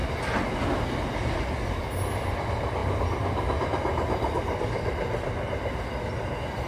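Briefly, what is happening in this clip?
Container freight train wagons rolling steadily past over a rail bridge: a continuous rumble and rattle of steel wheels on the rails.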